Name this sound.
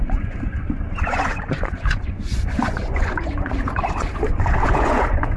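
water splashing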